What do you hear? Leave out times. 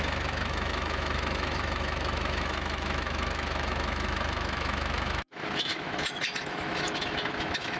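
Farm tractor engine idling steadily.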